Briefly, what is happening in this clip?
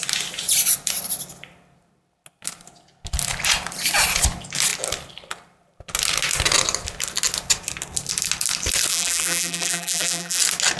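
Thin clear plastic sleeves crinkling and peeling as a paper guide card and sticker sheet are slid out and unwrapped.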